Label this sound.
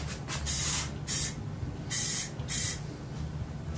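spray paint can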